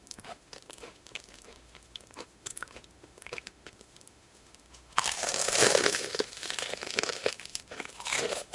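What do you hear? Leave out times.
Crispy BBQ Golden Olive fried chicken being bitten and chewed close to the microphone, its batter crust crunching loudly.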